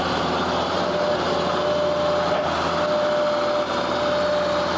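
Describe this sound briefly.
1990 Case IH 7130 Magnum tractor's six-cylinder turbo diesel engine running steadily.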